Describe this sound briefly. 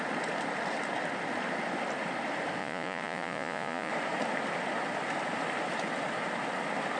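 Steady rushing of river water flowing over a shallow riffle.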